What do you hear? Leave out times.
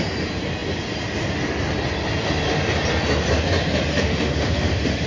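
Freight train cars rolling past: a steady rumble and clatter of steel wheels on the rail, with a thin high squeal from the wheels running above it.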